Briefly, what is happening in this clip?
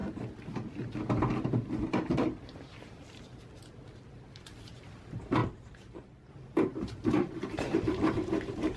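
Hands working on a small desktop PC case with a screwdriver: several sharp clicks and knocks, with two stretches of scraping and rubbing.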